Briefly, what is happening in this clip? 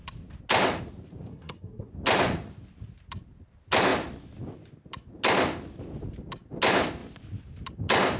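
FN FAL-pattern rifle in 7.62×51 NATO with a Halbek muzzle device, fired semi-automatically.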